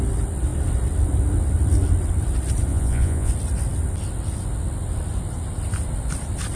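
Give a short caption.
Feet in slide sandals squelching and sucking in deep wet mud.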